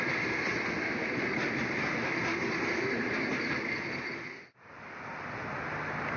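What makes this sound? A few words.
train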